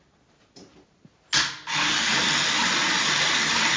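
A sharp click, then a toy car wash runs with a steady, even whirring rush for about two and a half seconds.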